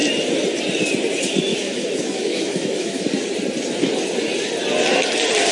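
Crowd murmuring in a large arena, a dense mass of overlapping voices, swelling in the last second or so.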